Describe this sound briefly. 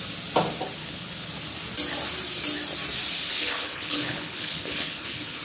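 Wet masala paste sizzling in hot oil in a kadai, the hiss slowly dying down as the paste settles.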